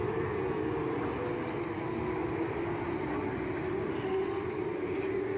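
A pack of TQ midget race cars running laps on a dirt speedway oval, their engines blending into one loud, steady engine note that holds without a break.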